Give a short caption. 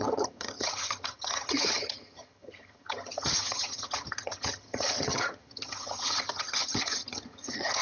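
A six-inch square of kami origami paper being folded and creased by hand on a tabletop: irregular crinkles, crackles and rustles as box pleats are collapsed and pressed flat.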